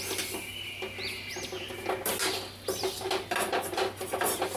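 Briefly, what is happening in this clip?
Metal spoon stirring and scraping a dry grated coconut and wheat flour mixture in a metal kadai, with frequent clinks against the pan.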